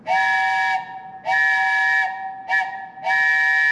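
A hand-held wooden train whistle blown in the railroad grade-crossing signal: two long blasts, a short one and another long, each a chord of several steady tones. The pattern signals that a train is approaching the crossing.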